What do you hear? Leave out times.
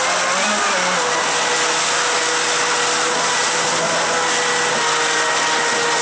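Electric jet-drive unit for a jet surfboard running hard in a water test tub, drawing about 35 to 40 amps: a steady electric motor whine over loud churning, frothing water.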